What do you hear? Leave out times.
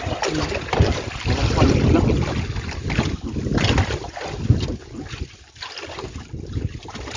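Wind buffeting the microphone in irregular gusts, over water lapping against a bamboo-outrigger fishing boat on choppy sea.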